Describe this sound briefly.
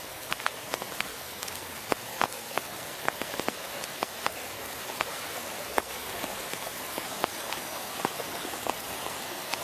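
Steady rain falling in woodland, a constant hiss with many sharp, separate taps of raindrops landing close by.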